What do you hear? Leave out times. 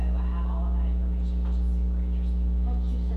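Loud, steady electrical mains hum with a stack of low buzzing overtones, with a woman's faint speech underneath it.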